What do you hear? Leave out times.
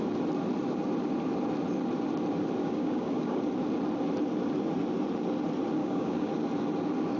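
Inside the cabin of a Boeing jetliner climbing after takeoff, the engines and airflow make a steady rushing noise. Constant hum tones run over it, and the level stays the same throughout.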